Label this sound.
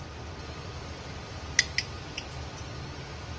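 pin punch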